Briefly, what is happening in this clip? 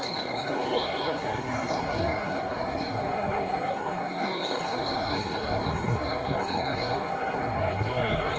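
Outdoor background ambience: a steady low rumble with small birds chirping faintly in repeated short high notes.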